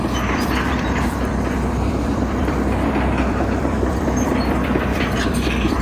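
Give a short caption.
Bulldozer's diesel engine running under load with the steel tracks clanking and rattling.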